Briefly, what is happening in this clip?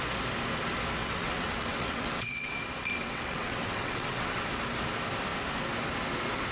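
Steady machine-shop din from CNC lathes and shop machinery running.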